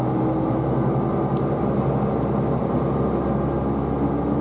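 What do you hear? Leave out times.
Tsugaru Railway diesel railcar pulling away from the station and accelerating, heard from inside the cabin: the engine note climbs several times over a steady low rumble of the running train.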